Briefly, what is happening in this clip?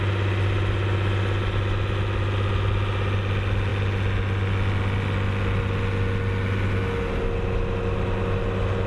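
Fiat 1500 tractor's engine running steadily under load while pulling a four-furrow plough through the soil.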